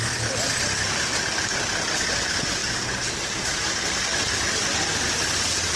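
Steady low hum and hiss of outdoor background noise with faint voices from the gathered people.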